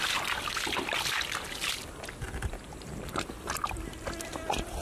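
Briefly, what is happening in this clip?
Mud-covered catfish squirming in a bamboo fish basket.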